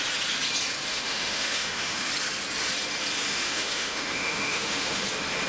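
Handheld power tool running steadily as it cuts a wire channel down into an ICF wall's foam, with a faint whine joining about halfway through.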